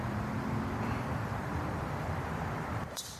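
A driver striking a golf ball off the tee: one sharp metallic click about three seconds in, over steady outdoor background noise.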